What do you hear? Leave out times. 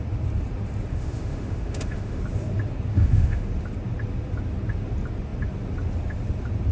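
Steady low rumble of a car's road and engine noise heard from inside the cabin while driving.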